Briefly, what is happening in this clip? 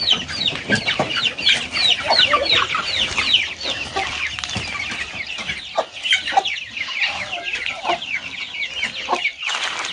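Chickens and young chicks calling continuously, a dense run of short high peeps and clucks.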